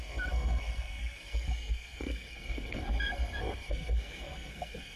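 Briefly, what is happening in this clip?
Muffled underwater water noise heard through a camera's underwater housing: a low rumble that swells and fades in several long surges, with scattered faint clicks.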